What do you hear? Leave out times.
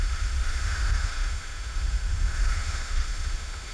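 Skis sliding and scraping over packed, groomed snow, a steady hiss, with wind rumbling on the microphone.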